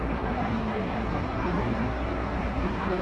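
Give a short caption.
Jet airliner engines.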